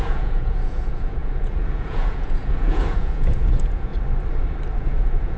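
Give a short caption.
Steady low road and engine rumble inside a moving car's cabin, with a few brief swells.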